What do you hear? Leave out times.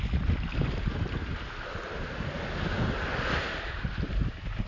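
Small waves washing up and draining back on a sandy beach, with wind buffeting the microphone in irregular low gusts.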